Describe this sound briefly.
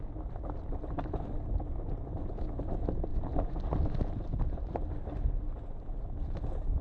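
A mountain bike descending a rocky dirt trail, heard from a camera riding with it: wind rumbling on the microphone, tyres crunching over gravel, and frequent rattles and knocks from the bike over rough ground.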